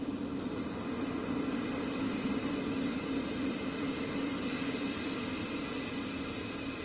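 Steady droning noise: a low hum under an even hiss, holding the same level throughout with no breaks or changes.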